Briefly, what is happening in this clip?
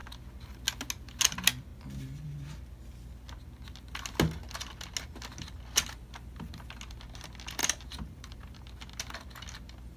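Irregular light plastic clicks and taps as foam Rival balls are pushed one by one into the loading hole of a Nerf Rival Takedown blaster.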